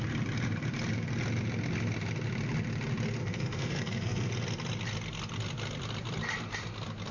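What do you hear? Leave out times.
Lamborghini Countach's V12 engine running as the car pulls away.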